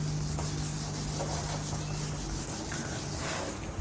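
A whiteboard eraser rubbing across a whiteboard, wiping off marker writing. A steady low hum runs underneath and stops a little past halfway.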